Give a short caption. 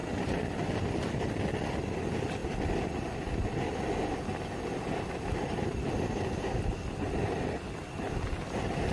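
A small aluminium camping pot of noodles boiling on a gas-canister stove.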